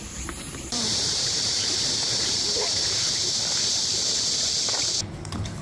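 Steady high-pitched insect chorus that starts abruptly about half a second in and cuts off just as abruptly about a second before the end.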